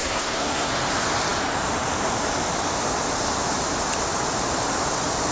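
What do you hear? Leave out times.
Lincoln Center's Revson Fountain, its rows of water jets splashing back into the basin: a steady rush of falling water.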